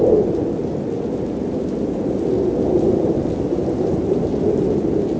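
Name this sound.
rain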